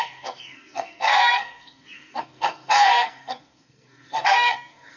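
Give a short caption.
Chickens clucking.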